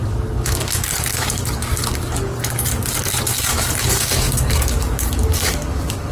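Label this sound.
plastic wrapper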